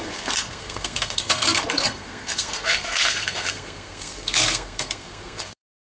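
Chocolate chips being sprinkled by hand into a glass mixing bowl of pancake batter: a loose patter of small light clicks, with a sharper knock a little before four and a half seconds in. The sound cuts off suddenly about five and a half seconds in.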